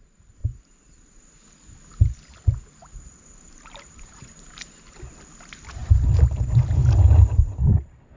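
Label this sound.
boat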